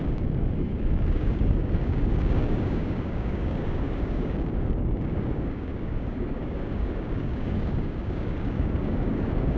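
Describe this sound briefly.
Wind rushing over a paraglider-mounted camera's microphone in flight: a loud, steady, low rumbling roar with no breaks.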